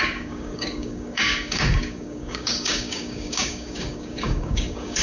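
Light metallic clicks and taps, about a dozen at uneven intervals, from a nut driver working the small through-bolts on the end bell of a pool booster pump motor.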